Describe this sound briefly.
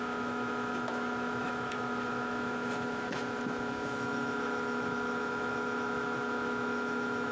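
Soft keys of an HP 54600A oscilloscope pressed firmly several times, each press a faint click, over a steady electrical hum. The worn key contacts need a hard push to register.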